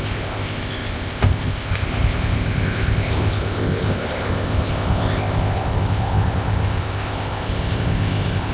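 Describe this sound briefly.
The giant cuckoo clock's band figures play a tune over loudspeakers.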